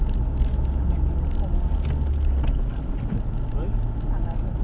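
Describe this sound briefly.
Car cabin while driving on a wet road in rain.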